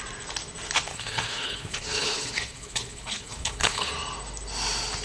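Mouth sounds of a man chewing smoked mackerel: small wet clicks and smacks, scattered about once a second, over a steady low hum.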